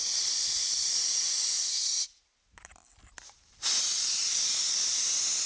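Boiler blowdown valve open on a 1911 Stanley Steamer, steam and water hissing out in a steady jet to flush sediment and mud from the boiler. The hiss stops about two seconds in and starts again about a second and a half later.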